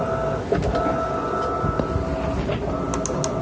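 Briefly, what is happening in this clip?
Electrolux 17 kg top-load washing machine agitating a heavy blanket in water.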